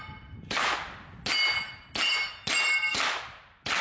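Six gunshots from a Hi-Point 10mm carbine, fired at an uneven pace of about two a second. Each shot is followed by the metallic ring of the steel target being hit, at the same pitches every time.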